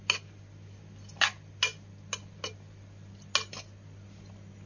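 A spoon clinking against the side of a bowl as tamarind rice is stirred and mixed: about seven short, sharp clinks at uneven intervals, over a steady low hum.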